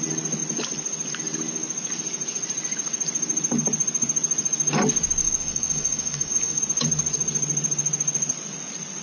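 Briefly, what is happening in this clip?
Insects buzzing in a steady high tone over the water.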